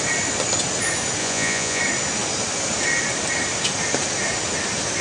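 Insects: a steady high buzz with short chirps repeating over it, and a faint click or two.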